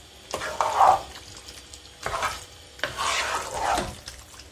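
Wooden spatula stirring thick, oily lemon pickle in a non-stick pot: a few separate stirring strokes about a second apart.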